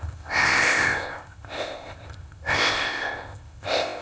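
A man breathing hard through repetitions of a dumbbell shoulder press: two longer, louder breaths about two seconds apart, each followed by a short, quieter one.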